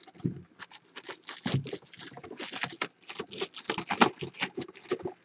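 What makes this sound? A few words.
shrink wrap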